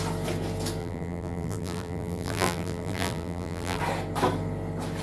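A handful of soft, short knocks and scrapes of a utensil against a cooking pot, spread over several seconds, over a steady low hum.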